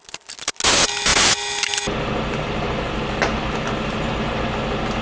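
Power wrench running steadily for several seconds, spinning out the starter's 14 mm mounting bolts, after a few clicks and a short loud burst of noise.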